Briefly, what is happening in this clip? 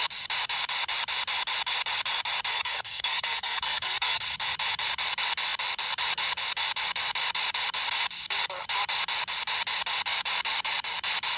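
Spirit box sweeping through radio stations.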